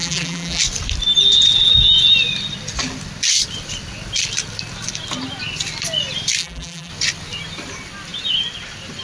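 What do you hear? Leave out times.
Outdoor village ambience: faint bird chirps with scattered sharp clicks and a low steady hum underneath.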